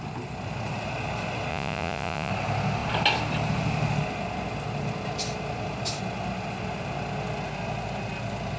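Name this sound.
excavator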